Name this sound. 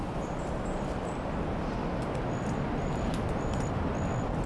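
animal chirp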